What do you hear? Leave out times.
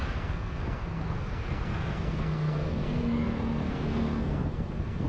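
Steady wind rush on the microphone of a camera on a moving road bike.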